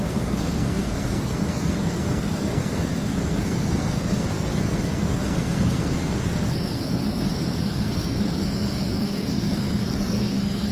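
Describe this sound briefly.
Jute mill machinery running: the steady, dense noise of sliver-feeding and spinning frames at work, over a constant low hum.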